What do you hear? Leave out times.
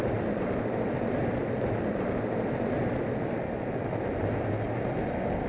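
Wind rushing over an action camera's microphone in paragliding flight: a loud, steady, low noise with no let-up.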